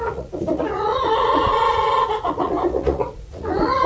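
Domestic hens clucking, with a drawn-out, warbling call lasting about two seconds from about a second in.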